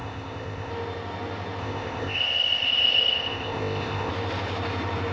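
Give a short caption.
Diesel-electric locomotive running with a steady low engine drone that grows louder as it draws alongside the platform.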